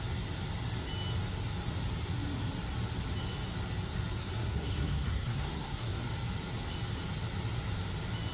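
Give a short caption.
Steady hum and whir of a Haas UMC five-axis CNC machining centre running a spindle-probe touch-off cycle, with a strong low rumble.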